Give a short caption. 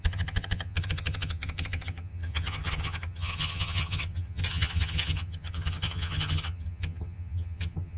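Typing on a Prophet mechanical keyboard fitted with lubed milky-top Gateron Yellow linear switches on a polypropylene plate.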